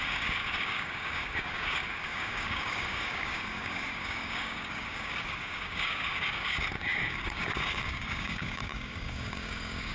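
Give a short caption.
Wind and road noise from riding on a motorbike taxi, with the motorbike's engine running underneath and wind buffeting the microphone.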